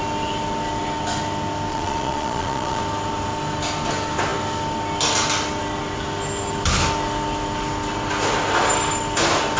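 Steady mechanical hum holding several constant tones, with a single sharp thump about seven seconds in and a few short noisy bursts near the end.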